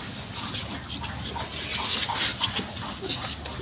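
Three-day-old puppies nursing from their mother: small irregular suckling clicks and soft rustling against the bedding.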